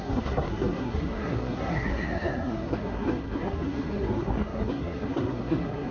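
Heritage railway coaches running through a tunnel, heard from a carriage window: a loud, steady rumble of wheels on rail, with a brief high squeal falling in pitch about two seconds in.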